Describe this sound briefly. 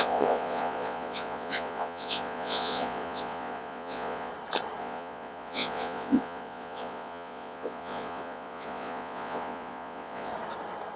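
Close-miked eating sounds: black bean sauce noodles (jjapagetti) slurped and chewed.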